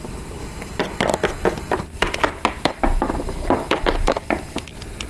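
Plastic toy pet figurines tapped and set down on a wooden surface as they are moved by hand: a run of quick, irregular clicks and taps starting about half a second in.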